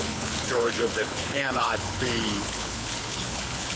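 A man speaking in short, halting phrases over a steady low background hum.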